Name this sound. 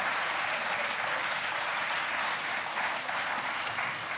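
audience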